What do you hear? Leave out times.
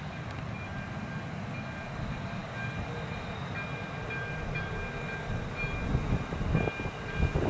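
Freight train of car-carrier wagons hauled by a pair of Škoda 'laminátka' electric locomotives passing: a steady low rumble with a faint steady whine from the locomotives.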